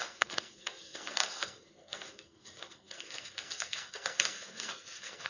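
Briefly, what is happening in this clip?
Bundles of paper banknotes being handled and shuffled: an irregular run of papery rustles, crackles and clicks.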